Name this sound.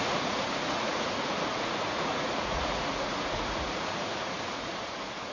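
stream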